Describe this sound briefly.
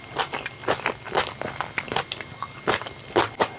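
Close-miked chewing of crisp black wood ear fungus.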